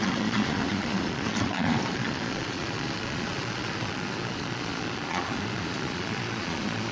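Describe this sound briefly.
Kobelco SK200-10 hydraulic excavator working: its diesel engine runs steadily under load.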